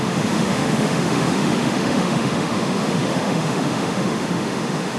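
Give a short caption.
Heavy ocean surf from a large hurricane swell.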